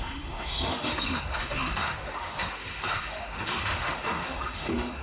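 Irregular metallic clinks and taps of hand tools against steel suspension and axle parts, the sharpest at about two, three and five seconds in, some with a short ring.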